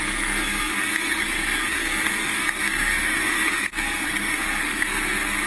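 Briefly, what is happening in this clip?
Steady cockpit noise of a Panavia Tornado jet in flight: engine and rushing air heard inside the rear cockpit.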